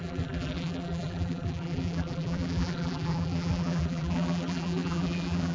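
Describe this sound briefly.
Street traffic: motorcycle engines running and passing close by with a steady low hum.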